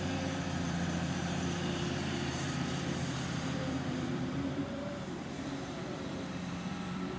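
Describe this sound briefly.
Volvo EC210CL crawler excavator's diesel engine running steadily as the machine works its hydraulics, stripping turf with its bucket.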